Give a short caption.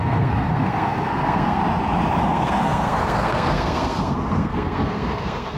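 Dust-storm wind buffeting the microphone, a steady low rumble.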